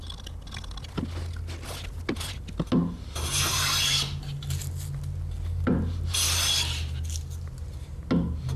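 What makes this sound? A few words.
hand plane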